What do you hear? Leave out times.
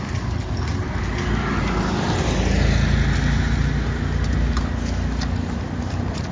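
A motor vehicle going by.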